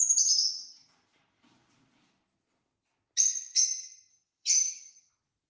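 Lovebird calling with high-pitched chirps: a quick burst of calls just after the start, then three sharp single chirps from about three and a half seconds in.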